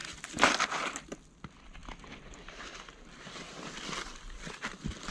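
Rustling and crackling of leaves and undergrowth being brushed and handled, with many small clicks in the first second, dying down to a faint rustle in the middle and building again near the end.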